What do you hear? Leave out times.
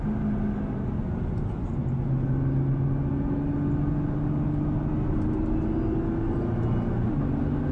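Nissan R35 GT-R's twin-turbo 3.8-litre V6 heard from inside the cabin under hard acceleration.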